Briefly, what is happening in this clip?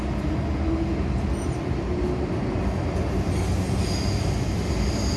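MTR Tseung Kwan O line M-Train heard from inside as it pulls out of a station into the tunnel: a steady wheel-and-track rumble.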